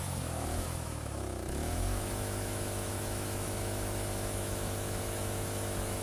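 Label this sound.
small engine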